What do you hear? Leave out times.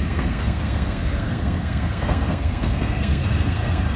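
Norfolk Southern freight train cars rolling past at close range: a steady low rumble with wheels clicking over rail joints.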